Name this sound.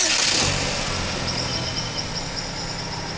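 car engine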